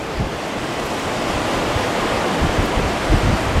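Steady rush of surf and wind, slowly swelling, with a few brief low buffets of wind on the microphone.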